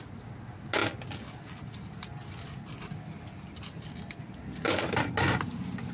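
Sharp clicks and knocks of plastic flowerpots being handled and bumped together while a succulent is worked loose for repotting: one at the start, one just under a second in, and a quick cluster of several about five seconds in.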